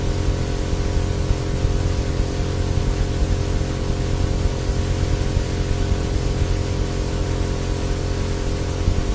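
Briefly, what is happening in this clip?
Steady low hum with an even hiss and no distinct sound events: the background noise of the broadcast recording.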